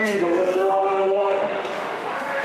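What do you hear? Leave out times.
A man's voice over a PA microphone, announcing in three long, drawn-out phrases, with the chatter of a crowd underneath.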